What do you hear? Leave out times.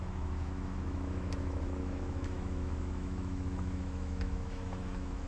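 Riding noise from a fat-tire e-bike on the move.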